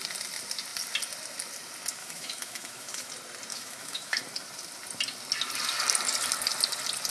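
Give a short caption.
Potato and spinach pakora batter sizzling and crackling as it deep-fries in hot oil.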